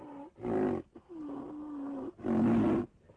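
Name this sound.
rhinoceros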